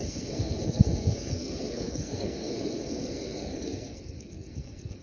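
Instant coffee being beaten in a steel mug with a small spoon: fast, continuous scraping and clinking that eases off about four seconds in. Crickets chirp steadily throughout.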